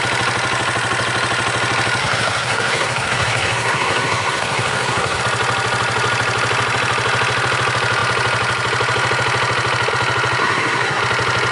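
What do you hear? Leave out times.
Hyosung Cruise II 125's single-cylinder, oil-cooled four-stroke engine idling steadily.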